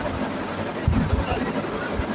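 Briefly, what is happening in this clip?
A cricket trilling in a steady, high, rapidly pulsing chirp.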